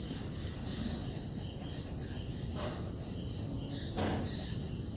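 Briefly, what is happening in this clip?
Steady high-pitched insect trill, with a few faint taps and scrapes of an oil pastel being worked on paper.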